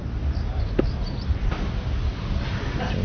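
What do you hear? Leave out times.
Low, uneven rumble of wind and handling on a handheld camera's microphone while walking outdoors.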